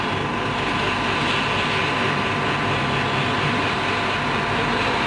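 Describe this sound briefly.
Steady mechanical hum of running machinery, an even rushing drone with a faint steady whine in it.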